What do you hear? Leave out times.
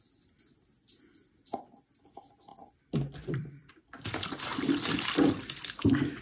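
A few light taps as paper cups are stacked on a stone countertop.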